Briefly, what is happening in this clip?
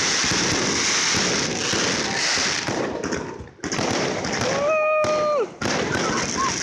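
Consumer aerial fireworks firing at close range: a dense, continuous crackle of shots and bursting stars with many sharp pops.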